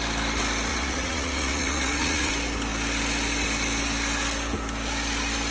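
Electric winch on a Jeep's front bumper running steadily as its cable is paid out, a loud continuous motor-and-gear whine with a hiss.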